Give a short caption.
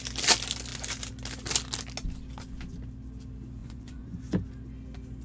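Trading cards in plastic sleeves and holders being handled and shuffled with nitrile-gloved hands.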